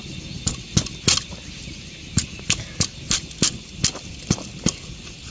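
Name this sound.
knocking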